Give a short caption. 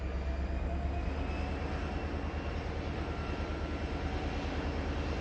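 Diesel freight locomotive approaching with a steady low engine drone that grows gradually louder as it nears.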